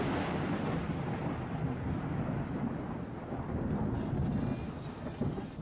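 Thunderclap that breaks suddenly and rumbles on through heavy rain.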